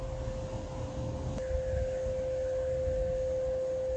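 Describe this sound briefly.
Vacuum cleaner running, a steady mid-pitched hum over a low rumble.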